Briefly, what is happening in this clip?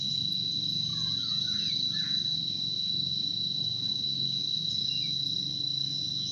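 Insects keeping up a steady, high-pitched drone, with scattered short chirps over it and a low, even rumble beneath.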